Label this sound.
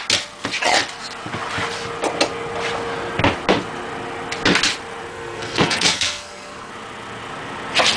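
dog claws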